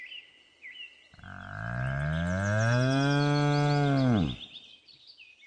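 Bull bellowing: one long, low moo of about three seconds that swells in pitch as it starts and drops off at the end.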